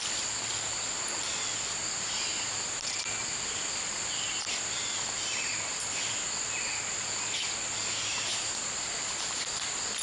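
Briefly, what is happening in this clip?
Steady high-pitched insect chorus in summer woods.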